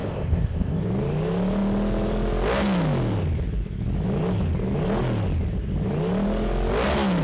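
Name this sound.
motorcycle engine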